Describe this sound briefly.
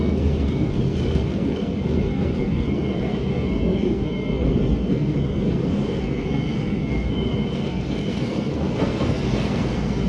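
Inside the cabin of a CSR Zhuzhou light rail train running, a steady rumble with a faint high whine, and rain on the windows.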